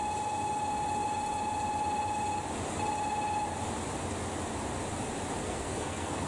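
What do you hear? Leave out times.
Heavy rain pouring steadily.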